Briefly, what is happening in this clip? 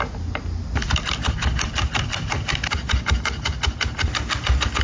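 Food-preparation sounds: several separate sharp knocks and clatters.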